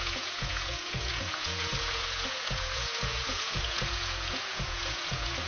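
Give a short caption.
Diced onion frying in hot oil in a nonstick wok, a loud, steady sizzle as it is stirred with a silicone spatula.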